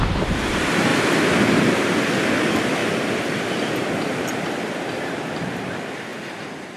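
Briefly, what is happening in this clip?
Shore-break surf and whitewash rushing over the sand, with wind buffeting the microphone, changing abruptly a few times as clips cut.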